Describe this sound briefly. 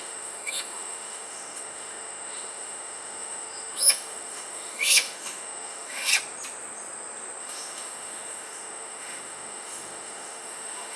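Steady high-pitched buzz of insects, with a few short sharp sounds scattered through.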